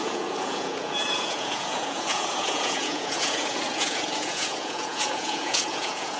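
Steady outdoor background noise, an even hiss with little low rumble, with scattered short clicks.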